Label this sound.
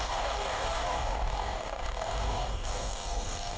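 jigsaw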